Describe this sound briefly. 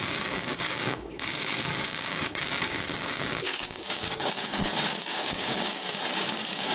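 Stick (SMAW) welding arc burning a 1/8-inch E6011 electrode at 80 amps, making a steady crackling hiss as the first (root) pass is laid with a whip-and-pause motion.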